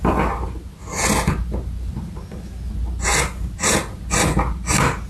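Scissors snipping through a knit sock: a few scattered faint cuts, then about five quick snips in a row in the second half.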